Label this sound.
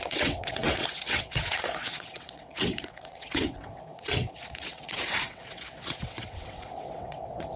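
slime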